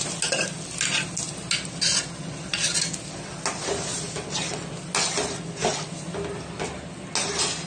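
A metal spoon stirring mashed peas and potato into simmering masala gravy in a metal pan, with irregular scrapes and clinks of the spoon against the pan, over a steady low hum.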